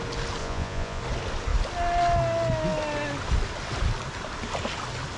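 Wind buffeting the microphone over the wash of shallow sea, with uneven low rumbles and thumps. About one and a half seconds in, a single held pitched call sounds for about a second and a half, sliding slightly down in pitch.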